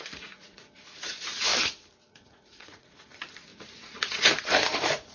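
A yellow mailer bag being torn open and crinkled by hand, with two louder rips, one about a second in and another about four seconds in.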